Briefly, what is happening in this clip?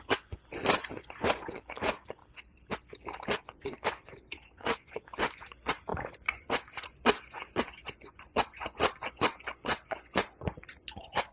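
A person chewing napa cabbage kimchi and chicken porridge with crispy rice crust on a clip-on microphone: many quick wet crunches and mouth clicks.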